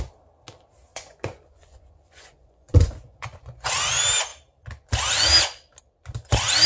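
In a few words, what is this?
cordless drill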